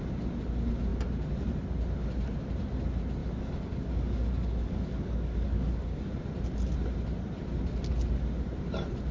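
Screwdriver and wire being worked into the terminals of a motor starter: a few faint clicks, then two sharp clicks near the end, over a steady low rumble.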